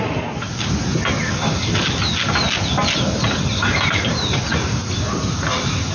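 Small birds chirping again and again, with light clicks and taps of a kitchen knife cutting green onions over a steel plate.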